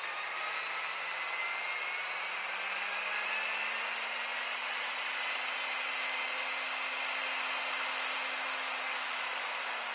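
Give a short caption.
Bosch corded electric drill running with its gears freshly greased.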